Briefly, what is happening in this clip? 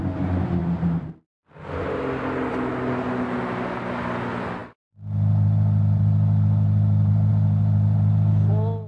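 Supercar engines in a string of short clips separated by abrupt cuts. First a Lamborghini Aventador's V12 accelerates past.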